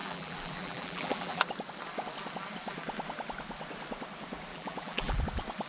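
A topwater musky lure being reeled back on a casting rod: a fast, even ticking, about six a second, with one sharp click early on and a low knock near the end.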